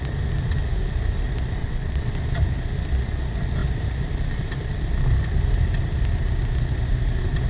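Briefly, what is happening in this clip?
Steady low rumble of a car driving, engine and tyre noise heard from inside the cabin.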